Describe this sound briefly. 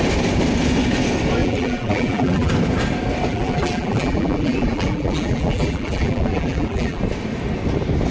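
Passenger train coach running at speed: a steady rumble of wheels on rail with repeated clickety-clack over rail joints, as another train passes close on the adjacent track.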